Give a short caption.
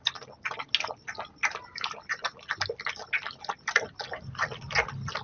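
German shepherd puppies lapping milk from a metal bowl.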